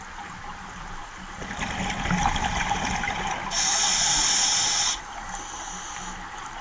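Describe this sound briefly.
Scuba diver breathing through a regulator underwater.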